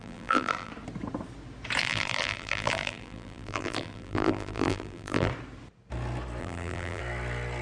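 Clicks and rattles of coffee capsules being handled and loaded into a capsule coffee machine, then the machine's pump starts about six seconds in and runs with a steady hum as it brews.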